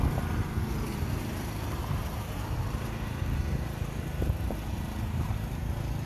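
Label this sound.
lawn mower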